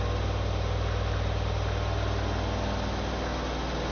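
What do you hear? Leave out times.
Caterpillar forklift engine running steadily while the forks lift.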